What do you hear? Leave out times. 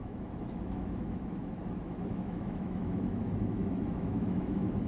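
Road noise inside a moving car: a steady low drone of engine and tyres on wet pavement.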